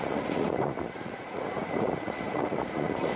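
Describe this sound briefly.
A Duewag B80C Stadtbahn train running into an underground station: wheel rumble and clatter over the track with a steady high squeal as it brakes to a stop.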